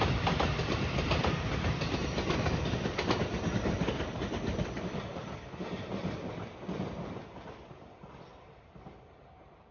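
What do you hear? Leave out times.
Rapid Marine Liner electric train approaching, passing close by and moving away.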